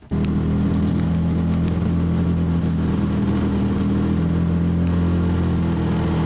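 A boat's outboard engine running at a steady speed, starting abruptly a fraction of a second in.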